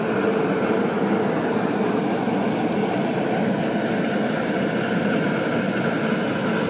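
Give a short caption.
Rooftop ventilation fans running: a steady, even hum and rush with several held tones in it.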